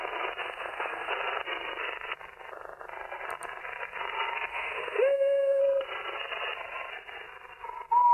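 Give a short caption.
Single-sideband receiver audio from a web SDR tuned to the 11 m CB band in USB.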